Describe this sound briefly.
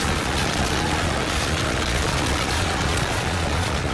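Steady street noise along a busy boulevard: a low rumble of traffic under a constant hiss, with no single event standing out.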